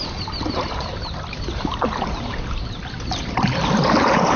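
Floodwater sloshing and splashing, louder and rougher near the end, with a quick run of high, falling chirps near the start.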